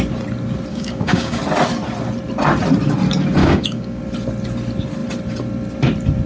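A handful of short, soft clicks and wet squishes from wooden chopsticks and tableware being handled over a bowl of dumpling soup, the loudest knock about three and a half seconds in. A faint steady hum runs underneath.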